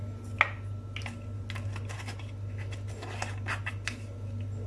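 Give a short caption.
Small spice jar handled over a plastic mixing bowl: scattered light taps and clicks as curry powder is shaken out.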